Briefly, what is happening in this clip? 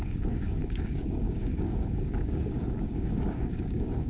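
Wind buffeting a camera microphone on a mountain bike riding downhill, a steady heavy rumble with occasional faint clicks.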